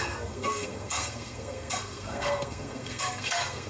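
Mealtime noises: a handful of sharp clicks and clinks, the loudest about three and a half seconds in, over a steady low hum.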